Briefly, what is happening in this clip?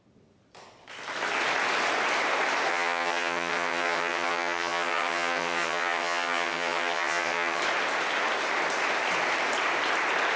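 Audience applauding.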